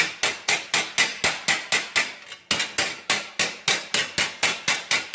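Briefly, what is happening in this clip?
Hammer beating the edge of a sheet-steel patch panel over a curved form to roll it.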